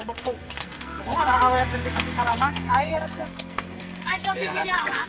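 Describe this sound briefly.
Voices talking and calling out around a market stall.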